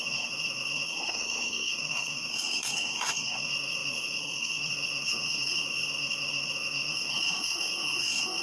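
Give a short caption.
A steady night chorus of crickets chirping without pause.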